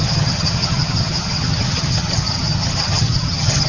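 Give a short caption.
Steady outdoor background noise: a constant low rumble under a continuous high-pitched drone.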